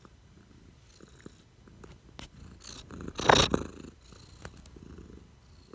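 Domestic cat purring softly while being stroked. About three seconds in, a loud brushing rustle as the cat rubs against the microphone.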